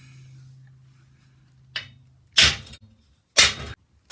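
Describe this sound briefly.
Hammer striking steel.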